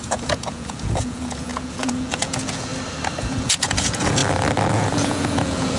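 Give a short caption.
Clicking and knocking of the shifter linkage and base of a 2008 Mazdaspeed 3 as it is manhandled by hand to pry out the stock shifter bushings.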